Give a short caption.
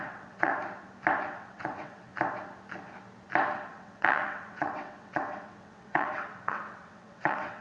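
Kitchen knife chopping vegetables on a white plastic cutting board.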